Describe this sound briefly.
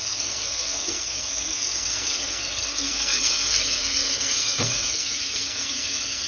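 Sliced onions sizzling as they fry in a steel karahi, stirred with a steel spatula that clicks and scrapes against the pan, with a couple of sharp knocks.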